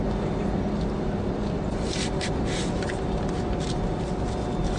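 Steady low hum inside a stopped car's cabin. About two seconds in comes a run of short swishing strokes, a cloth rag wiping over the car's lights and glass.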